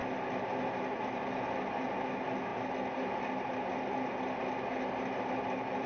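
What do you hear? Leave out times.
Cincinnati milling machine running steadily as its angled cutter mills a spherical socket into a steel plate on a rotary table: a steady mechanical hum with a few fixed tones, unchanging throughout.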